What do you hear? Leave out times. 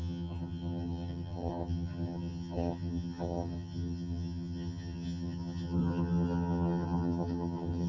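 Scuba regulator breathing heard underwater.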